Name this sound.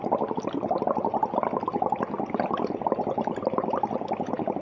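bubbling liquid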